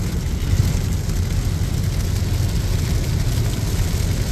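Car cabin noise at highway speed in the rain: a steady low road and engine rumble with the hiss of rain and tyres on wet pavement.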